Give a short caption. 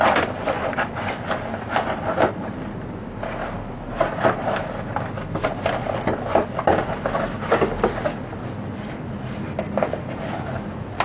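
Cardboard laptop box and its packaging being handled: irregular rustling and scraping with light knocks and clicks.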